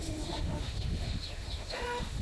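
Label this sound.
rooster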